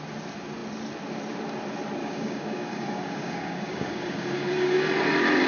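Street traffic noise, a steady rushing that grows louder toward the end, as if a car is drawing near.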